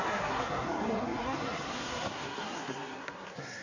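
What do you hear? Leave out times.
Jet aircraft noise.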